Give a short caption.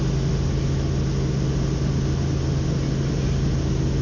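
Helicopter in flight: the steady, loud drone of its engine and rotors, a strong low hum with a hiss over it, unchanging throughout.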